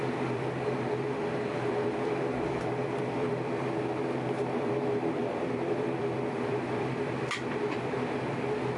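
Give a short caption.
Steady cabin drone of an ATR 72-600's turboprop engines (Pratt & Whitney PW127M) and propellers at taxi power, a low, even hum with a few steady tones.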